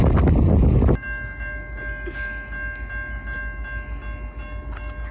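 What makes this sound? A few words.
train horn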